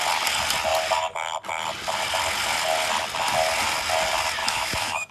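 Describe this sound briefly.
Battery-powered toy robots running, their small motors and gear mechanisms whirring and clicking. The sound cuts out briefly a few times.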